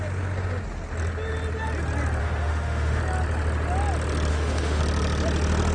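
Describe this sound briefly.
Powertrac Euro 45 tractor's diesel engine running under load as the tractor works to get out of deep loose sand; its steady low note shifts in pitch and level several times.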